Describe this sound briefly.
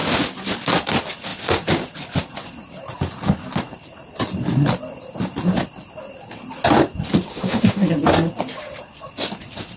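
Irregular rustling, tapping and knocking of cardboard boxes and plastic packaging being handled during an unboxing.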